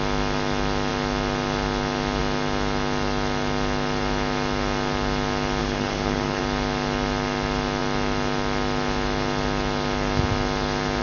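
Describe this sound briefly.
Steady electrical mains hum, a low buzz with many even overtones.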